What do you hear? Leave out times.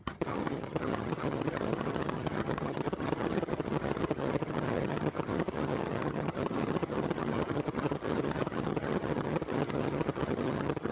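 Three Röder "Gold Monster" firework batteries fired at once.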